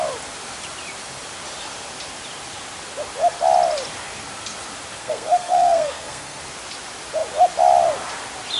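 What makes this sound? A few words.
dove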